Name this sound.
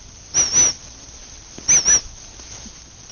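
dog whistle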